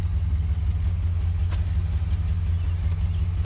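An engine running steadily, heard as a low, even hum with no change in speed.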